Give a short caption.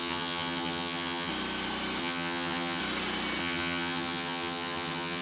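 Harbor Freight bandsaw sawmill running steadily, its gasoline engine under load as the band blade saws lengthwise through a clamped stack of boards.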